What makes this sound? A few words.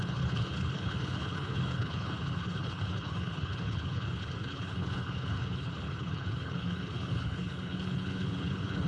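car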